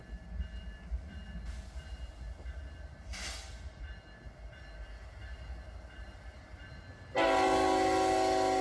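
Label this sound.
train horn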